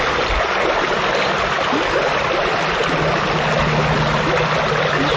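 Small stream running over a shallow gravel riffle: a steady, even rush of water.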